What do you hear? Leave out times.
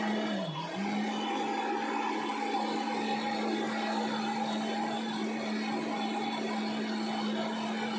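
A 1600-watt electric blender with a stainless-steel jar runs, grinding red chillies with a little water into paste.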